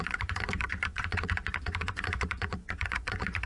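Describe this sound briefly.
Fast continuous typing on a GammaKay LK67 plastic-case mechanical keyboard fitted with Feker Panda tactile switches.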